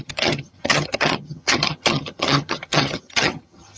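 Small capped bottles being set down one after another into a plastic drawer organizer: a quick, even series of sharp clacks, about three a second.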